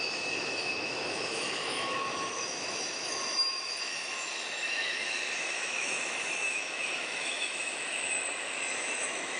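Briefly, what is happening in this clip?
Double-stack container freight train rolling past with steady heavy rolling noise. Its steel wheels squeal in several sustained high-pitched tones that swell and fade, one after another, as the cars go by.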